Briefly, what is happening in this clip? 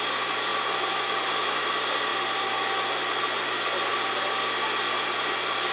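Industrial sewing machine's motor running steadily without stitching, an even hum with several constant tones.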